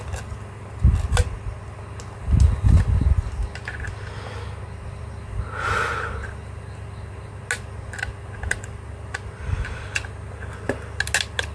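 Small clicks, ticks and scrapes of a thin pick and fingers working on a Huawei P20 lite's frame while the broken screen assembly is pried loose, with a few soft low knocks from handling the phone.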